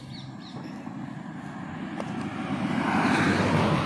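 Distant engine noise, a steady low rumble that grows louder over the last two seconds as something motorised approaches.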